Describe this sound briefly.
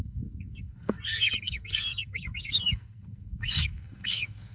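A group of ducklings and goslings peeping.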